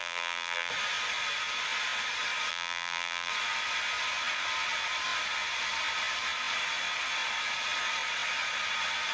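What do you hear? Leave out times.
Band sawmill cutting a teak log: the blade and carriage machinery run with a steady, high-pitched mechanical noise throughout.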